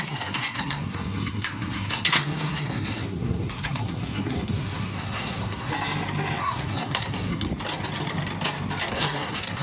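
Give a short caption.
JCB 3CX backhoe loader's diesel engine running steadily as the backhoe bucket digs through rocky ground.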